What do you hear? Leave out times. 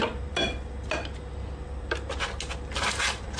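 Kitchen tongs clicking and scraping against aluminium foil and the air fryer basket as salmon pieces are turned over, with foil crinkling.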